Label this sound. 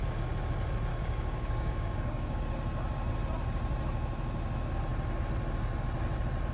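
diesel engine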